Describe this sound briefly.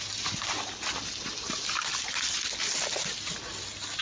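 Soft, irregular rustling and crunching of footsteps through grass and dry pine needles, with a German shepherd's breathing close by as it works a scent trail.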